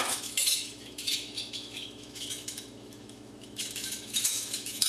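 A set of metal measuring spoons on a ring, clinking and jingling against each other as they are handled and sorted through. The light clinks come in scattered clusters, busiest in the last second and a half.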